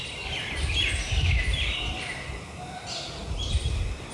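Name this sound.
marker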